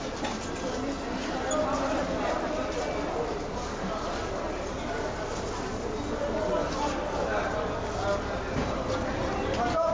Mahane Yehuda, Jerusalem, Israel - Soundwalk through the covered Shuk
Soundwalk through the main covered street of the market, from Jaffa st to Agripas st. This is not the market's busiest time, but the nice weather and nearing passover holiday probably made more people than usual come.